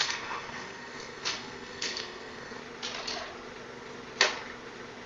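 A few light clicks and knocks from a PCP air rifle being handled and put back together, the sharpest near the end, over a faint steady hum.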